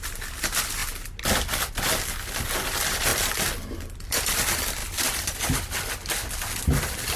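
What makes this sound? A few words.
packaging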